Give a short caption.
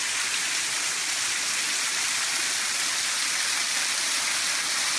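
Small waterfall cascading over rock ledges: a steady rush and splash of falling water.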